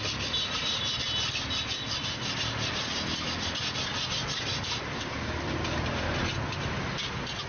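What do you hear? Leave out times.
A metal ladle stirs and scrapes a pan of meat simmering in sauce, with rapid clicking scrapes and sizzling over a steady low rumble.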